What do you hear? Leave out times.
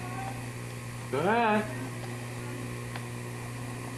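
Steady low electrical hum on an old home-video recording.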